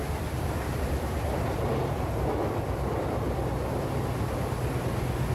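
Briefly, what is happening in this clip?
Twin ALCo WDG-3A diesel locomotives, each with a 16-cylinder ALCo 251 engine, chugging steadily with a deep throb, mixed with the clatter of wheels on rail.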